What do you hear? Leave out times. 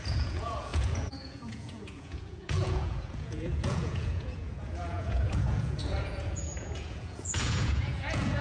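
Volleyball rally.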